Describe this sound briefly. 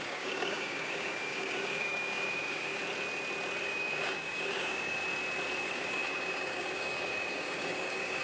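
Mitsubishi S6R2-MPTK six-cylinder marine diesel engine running steadily on its test run after overhaul.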